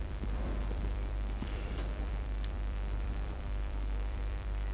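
Room tone: a steady low hum with faint background hiss and a couple of small clicks about two seconds in.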